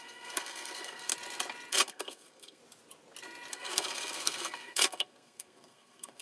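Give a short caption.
A Juki sewing machine stitching in short runs that start and stop.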